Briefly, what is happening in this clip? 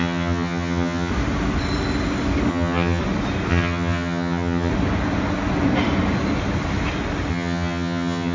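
Steady hum and noise of industrial machinery in a workshop, with a few sharp knocks.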